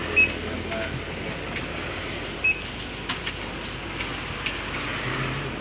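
Barcode scanner at a checkout beeping twice, each a short high beep, about two seconds apart, as items are scanned, with light clicks of goods being handled over a steady low hum.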